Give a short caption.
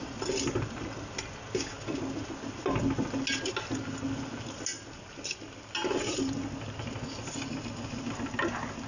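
Wooden spoon knocking and scraping against an aluminium pot, in irregular strokes, as chicken pieces are stirred in frying onions and spices, over a low sizzle.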